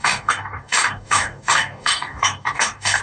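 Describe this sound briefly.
A metal spoon clinking and scraping against a small porcelain bowl, scooping out the last of a salad dressing.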